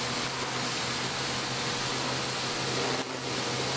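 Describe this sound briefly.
Pressure washer running steadily: its motor hums under the hiss of the water jet as it sprays muddy caving gear on tarmac.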